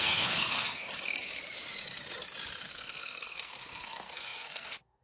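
Compound miter saw cutting through a small pine block: a loud burst of sawing for about a second, then the blade's whine falls slowly in pitch as the motor spins down. The sound cuts off suddenly near the end.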